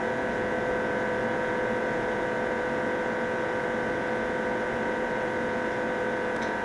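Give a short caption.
Steady machine hum with several steady whining tones from a helium leak-test station running its automated test cycle.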